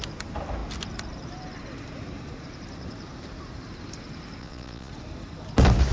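A large aerial fireworks shell bursting: one deep boom about five and a half seconds in, followed by a long rolling rumble and echo. Before it come a few faint crackling pops.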